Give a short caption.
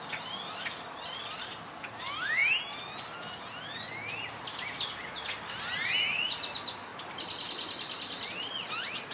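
Birds chirping and calling, mostly short upward-sweeping notes.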